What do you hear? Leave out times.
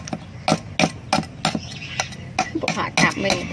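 Kitchen knife chopping down onto a wooden chopping block, cutting the tips off snail shells.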